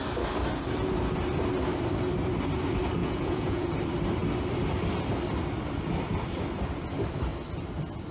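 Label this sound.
train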